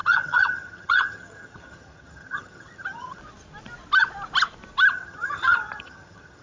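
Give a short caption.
A dog giving short, high-pitched yelps and whines in quick clusters.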